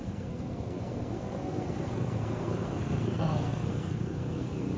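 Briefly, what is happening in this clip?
Small underbone motorcycles riding past one after another, their engines running.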